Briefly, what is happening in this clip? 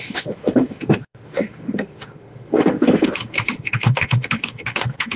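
Typing on a computer keyboard.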